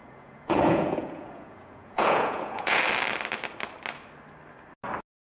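Shell Shocked consumer mortar shell fired from its tube: a sharp launch thump just under half a second in, a louder burst about a second and a half later, then about a second of dense crackling as the stars pop.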